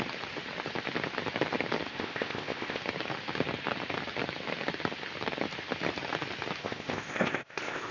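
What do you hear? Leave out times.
Heavy rain falling steadily onto flooded ground, puddles and trees: a dense, even patter of drops.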